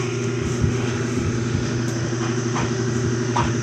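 A steady low mechanical hum, like a small motor running, with a few faint ticks.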